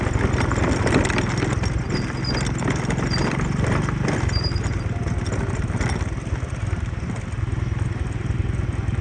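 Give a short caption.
Motorcycle engine running steadily while riding slowly along a rough gravel dirt road, with frequent small knocks and rattles from the bumpy surface.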